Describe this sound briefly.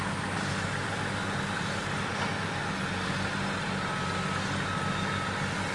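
Heavy diesel machinery running loud and close, its engine note shifting now and then as it works. A reversing alarm beeps in short runs a few times.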